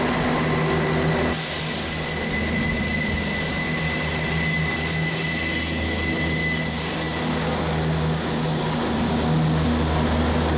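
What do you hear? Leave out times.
South Western Railway Class 159 diesel multiple unit running at a station platform: a steady low diesel engine hum.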